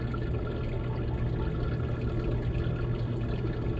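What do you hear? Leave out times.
Insignia washing machine with water running steadily into its tub during the wash cycle, over a low steady hum, with no pauses.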